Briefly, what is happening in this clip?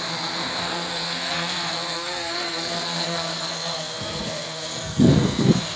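Homebuilt tricopter's electric motors and propellers buzzing with a steady high whine as it lifts off and flies overhead, the pitch wavering as the throttle changes.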